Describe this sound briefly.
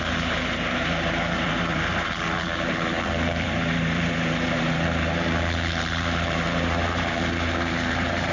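Air ambulance helicopter approaching and descending to land, its rotor and engine running steadily throughout.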